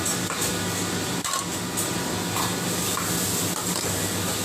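Cleaver knocking and chopping on a thick wooden chopping board, several scattered knocks with the loudest about one and a half seconds in, over a steady low hum.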